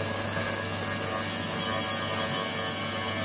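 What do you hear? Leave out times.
Water-filled ultrasonic tank running.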